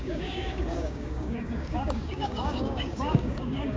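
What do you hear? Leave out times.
Indistinct, overlapping voices of players and onlookers calling across a football pitch.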